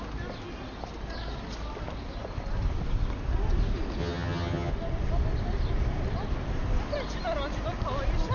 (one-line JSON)
{"title": "Rynek Kosciuszki, Bialystok, Poland - main square ambience", "date": "2013-05-24 09:37:00", "latitude": "53.13", "longitude": "23.16", "altitude": "141", "timezone": "Europe/Warsaw"}